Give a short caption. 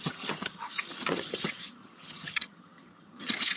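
Cardboard packaging being handled and opened on a table: irregular rustles and scrapes of box parts sliding against each other, mixed with many sharp clicks and taps as items are picked up and set down.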